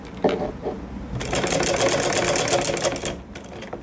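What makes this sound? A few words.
sewing machine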